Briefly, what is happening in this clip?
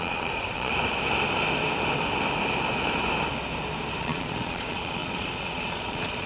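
Small brass liquid-fuel camp stove burning with a steady hiss under a kettle.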